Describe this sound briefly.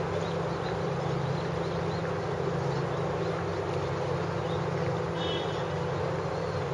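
Steady low hum throughout.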